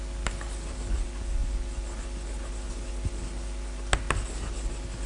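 Chalk writing on a blackboard: faint tapping and scratching of the chalk stick, with a few sharper taps, over a low steady hum.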